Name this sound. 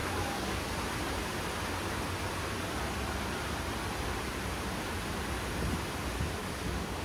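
rushing water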